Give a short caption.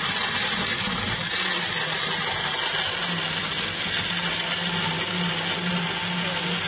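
Countertop blender motor running at a steady speed, puréeing fruit, yogurt and water into a smoothie: an even motor hum with a whirring hiss over it.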